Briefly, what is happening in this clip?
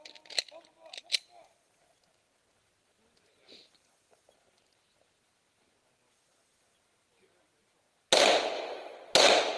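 Handgun shots.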